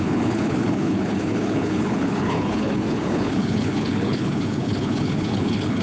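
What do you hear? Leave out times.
Diesel engines of road-building machines running steadily: a Vögele asphalt paver and a Hitachi road roller at work. The engine noise shifts in character several times.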